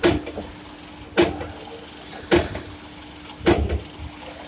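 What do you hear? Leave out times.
ZM-790 automatic double-loop (Wire-O) binding wire cutting machine running.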